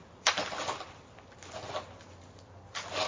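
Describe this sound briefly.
A conifer limb being pulled down with a rope: irregular loud bursts of sharp cracking and breaking as the limb tears loose and crashes down through the branches.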